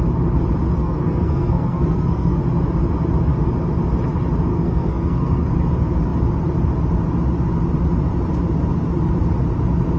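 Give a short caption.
Steady in-cabin drone of a Boeing 737-900ER airliner in flight during descent: engine and rushing airflow noise with a low rumble and a few constant hums.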